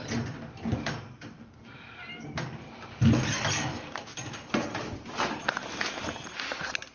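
A house cat meowing, mixed with footsteps and rustling as someone moves through the room; several thin wavering cries come near the end.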